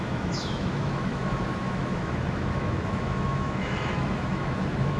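Steady low hum and rumble of a docked cruise ship's machinery, with a faint thin steady tone joining about a second in and a brief high falling whistle about half a second in.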